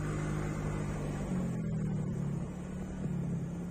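Motorcycle engine running steadily while riding. Its pitch steps up slightly about one and a half seconds in.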